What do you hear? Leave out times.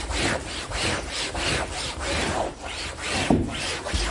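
A damp rag held over a pan lid scrubbed back and forth on a fabric sofa, a steady run of quick, evenly spaced rubbing strokes.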